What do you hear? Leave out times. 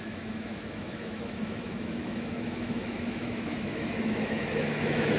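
Passenger coaches of a departing express train rolling past on the rails with a steady running noise.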